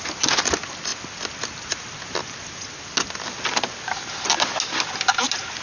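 Scattered light metal clicks and clinks as steel tire-chain links and the hooks of a spider tensioner are handled and hooked onto a snow chain on a truck wheel.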